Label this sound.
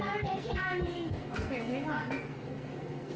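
children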